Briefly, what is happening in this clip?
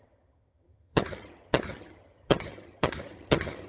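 Arex Rex Delta 9mm pistol firing 115-grain FMJ rounds.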